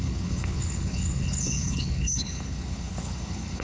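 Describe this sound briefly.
Outdoor ambience.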